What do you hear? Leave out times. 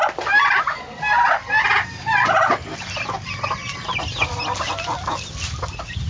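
Domestic turkeys calling and gobbling close by.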